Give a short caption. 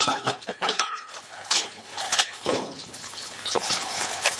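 Cast-iron camp Dutch oven clanking on its wire bail as it is lifted and moved, and metal tongs scraping and clinking charcoal briquettes across a metal tray: a continual clatter of knocks and scrapes.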